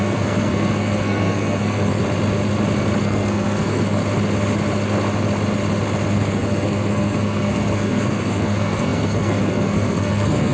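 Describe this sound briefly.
New Holland 3630 Super Plus tractor's diesel engine running steadily under a constant throttle while driving on the road, a loud, even low drone heard from the driver's seat.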